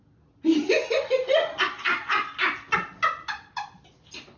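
A person laughing hard: a run of quick laughs at about four a second, starting about half a second in and thinning out near the end.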